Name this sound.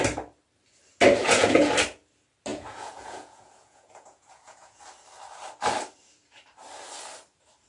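rubbing on paper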